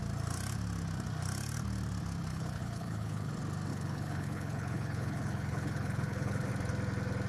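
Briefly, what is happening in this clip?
Wisconsin THD air-cooled engine running steadily.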